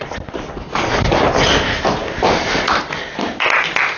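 Thumps and shuffling footsteps with brief voices, then a few people clapping their hands from about three seconds in.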